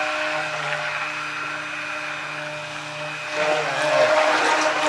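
Hand-held immersion blender running in a bowl of melted oils, blending in coconut cream: a steady motor whine. About three and a half seconds in, its pitch wavers briefly and it gets louder.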